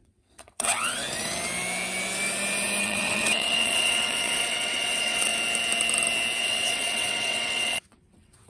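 Electric hand mixer whisking whole eggs in a stainless steel bowl for cake batter. The motor starts about half a second in with a quick rising whine, jumps to a higher pitch about three seconds in, and cuts off suddenly near the end.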